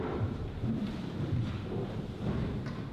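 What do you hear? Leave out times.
Low, rumbling room noise with a few soft knocks and rustles as a book is handled at a lectern microphone.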